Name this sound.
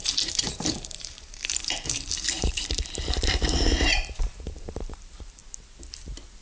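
oven, cutlery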